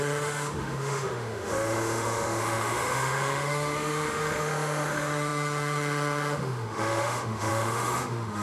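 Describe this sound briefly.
Off-road 4x4's engine revving hard as it drives through deep mud ruts.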